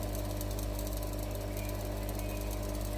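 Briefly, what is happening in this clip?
Midea front-load washing machine motor running with a steady hum and a dense, fine crackling hiss, the sign of the motor sparking.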